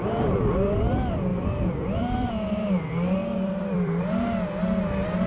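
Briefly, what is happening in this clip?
FPV drone's electric motors and propellers whining.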